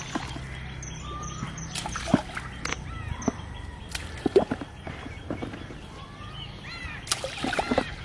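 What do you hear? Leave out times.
Small splashes and sloshing of water at the edge of a muddy pond as a plastic basin is handled, among many short knocks and rustles.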